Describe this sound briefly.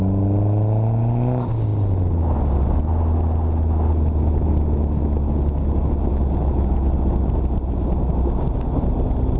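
A 2005 Dodge Neon SRT-4's turbocharged 2.4-litre four-cylinder, heard through its side-exit exhaust while driving.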